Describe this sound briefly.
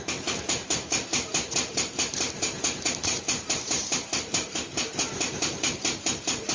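Stick (arc) welding on a steel hammer head: the electrode arcing with a fast, even crackle.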